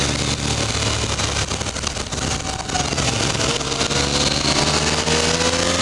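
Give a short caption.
Yamaha FZ-09's three-cylinder engine running on the move, with heavy wind noise on the microphone. The engine pitch shifts several times.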